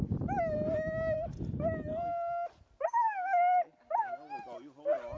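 Several harnessed sled huskies howling and whining in a string of long, wavering calls, some overlapping, the way a sled team sounds while it waits to be let go.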